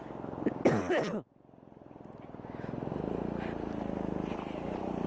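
Vehicle engine pulling under load on a rough off-road track, rising, dropping off sharply after a brief loud sound about a second in, then building back up to a steady run.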